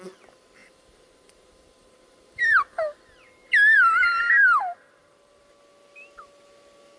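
Bull elk bugling: two short whistled notes that fall in pitch about two and a half seconds in, then a longer, louder high whistle that wavers and drops sharply at its end.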